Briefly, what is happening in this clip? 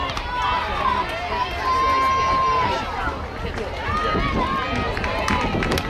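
Many voices at once from softball players and spectators calling and cheering, none clear as words, over a steady low rumble of wind on the microphone.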